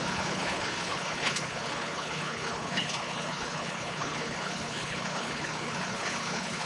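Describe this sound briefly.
Tractor engine running steadily while driving a PTO-powered post hole auger boring into the soil.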